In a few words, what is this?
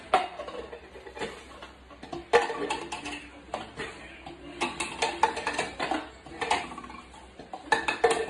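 plastic cup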